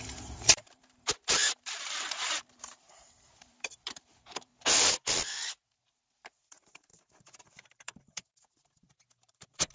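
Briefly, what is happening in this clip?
Hand tools clinking and scraping against engine parts in short separate bursts, with dead silence between them.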